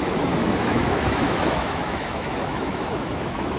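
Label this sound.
ocean waves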